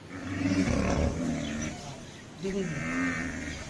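Greater one-horned rhinoceroses calling while facing off: two faint, drawn-out calls, the first about a second and a half long and the second about a second.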